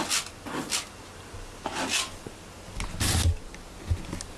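Cat scratching in cat litter: a few short scraping rustles spaced irregularly, then a louder rustle with a dull thump about three seconds in.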